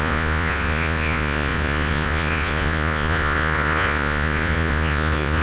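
Wind rumbling on the microphone, with faint short bird chirps in the background.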